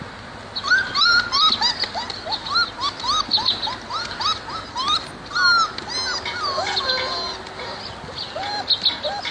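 Several young puppies whining and squealing together in a rapid string of short, high, rising-and-falling cries.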